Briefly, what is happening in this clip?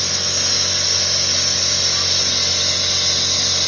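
Honda car engine running steadily under a loud, high-pitched hiss, during an engine flush with a hose feeding cleaning liquid into the engine.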